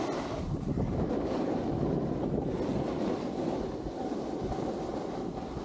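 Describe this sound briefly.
Wind buffeting the action camera's microphone over the rushing scrape of edges sliding and carving on snow during a fast descent of a ski run.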